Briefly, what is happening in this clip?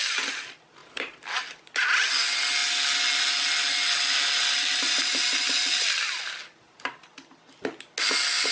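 Cordless drill driver backing screws out of a plastic push-button housing.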